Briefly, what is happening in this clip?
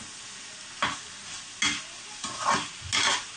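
Spatula stirring mushroom masala in a metal pressure cooker, with irregular scrapes and knocks against the pot over a faint sizzle of frying.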